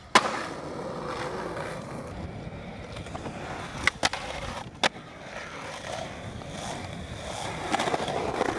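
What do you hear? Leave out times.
Skateboard wheels rolling on concrete, with sharp clacks and smacks of the board and trucks hitting the ground about a dozen times, several coming in quick pairs.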